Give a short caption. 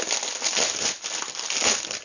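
Plastic packaging crinkling as a plastic-wrapped bundle of small bags of diamond-painting drills is handled and turned over in the hands. The crinkling is continuous and crackly.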